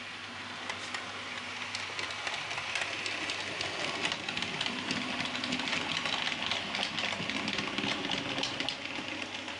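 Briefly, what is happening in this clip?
Model railway goods train running along the track.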